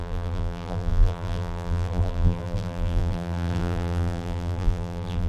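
Wind buffeting the microphone of a handlebar-mounted action camera on a moving bicycle, with low, irregular bumps from the ride. From about three seconds in, the engine of a garbage truck ahead is heard running under it.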